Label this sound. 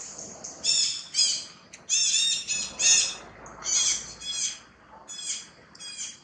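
animal call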